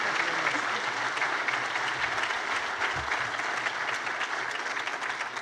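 A large audience applauding, a dense steady patter of many hands clapping that starts to thin out near the end.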